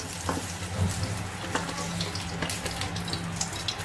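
Soft, steady hiss from still-hot fried chillies and onion being tipped from a wok into a bowl, with a few light clicks of the utensil. One loud knock on the pan near the end.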